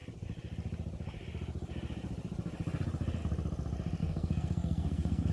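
Motorcycle engine running at low revs, its exhaust pulses growing steadily louder as the bike approaches.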